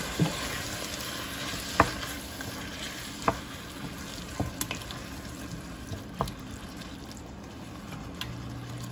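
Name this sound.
frying food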